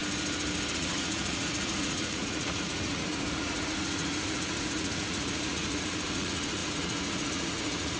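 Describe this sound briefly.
Conveyor-fed wood resaw machine running steadily: a constant motor and saw hum with one steady tone and a hiss over it.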